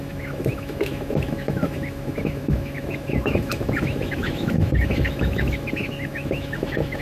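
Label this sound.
quail chicks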